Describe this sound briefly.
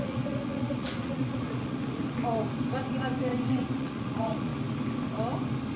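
Steady, even hum of a kitchen range hood exhaust fan running over the stove.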